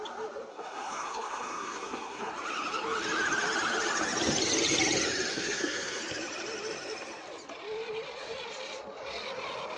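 Electric motor and gearbox of a radio-controlled scale crawler truck whining as it drives over dirt and through mud. The whine wavers in pitch, climbs and grows louder over the first few seconds, and eases off after about the middle.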